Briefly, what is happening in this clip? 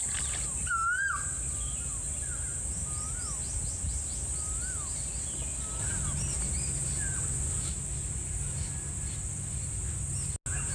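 Birds calling.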